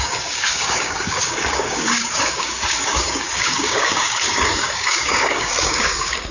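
A swimmer's overarm strokes splashing in river water, many short splashes over a steady rush of moving water.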